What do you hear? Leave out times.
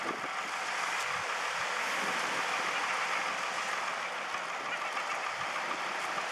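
Farm tractor's diesel engine running steadily under a light load as it slowly backs a boat trailer, over a steady hiss.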